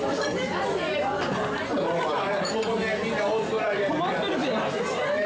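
Busy restaurant chatter: many voices talking over one another at once, a steady din of conversation in a large, crowded room.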